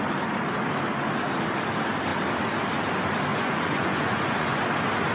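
Steady rushing hiss of wind through leafy trees, with an insect chirping in short high double pulses about two and a half times a second, stopping near the end.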